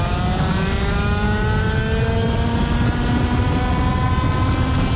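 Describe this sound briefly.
IAME X30 125cc two-stroke kart engine at full throttle.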